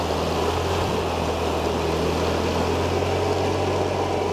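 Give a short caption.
An engine running steadily, its pitch stepping up and down several times as its speed changes.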